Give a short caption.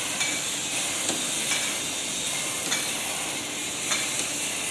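Rotary glass-bottle rinsing machine running: a steady hiss of rinse spray into the inverted bottles, with scattered sharp clinks of glass bottles knocking together in the grippers and on the conveyor.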